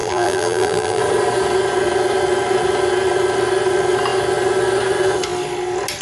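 Electric stand mixer running at a steady speed, its motor humming as the beater works a soft, sticky sweet yeast dough in a glass bowl. There is a sharp click about five and a half seconds in, and the sound briefly dips.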